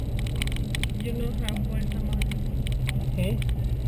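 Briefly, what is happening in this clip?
Car driving slowly through town streets, heard inside the cabin: a steady low engine and road rumble, with faint voices over it.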